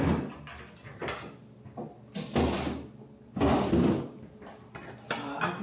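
Kitchen rummaging at the refrigerator: a run of short knocks and clatters as doors, shelves and food containers are handled, the loudest just under four seconds in.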